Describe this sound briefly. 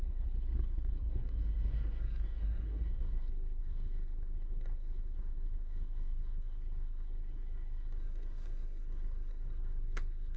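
Low steady rumble of a car in motion.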